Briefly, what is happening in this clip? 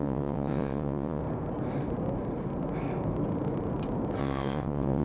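Heavy storm wind and vehicle road noise heard from inside the cabin while driving through a gustnado, with scattered sharp ticks of wind-blown material striking the vehicle.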